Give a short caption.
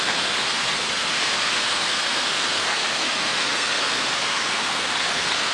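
A steady, even rushing hiss with no breaks.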